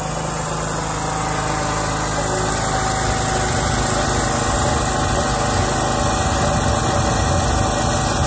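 Generator engine running steadily at a constant speed. Wind rumbles on the microphone, growing stronger toward the end.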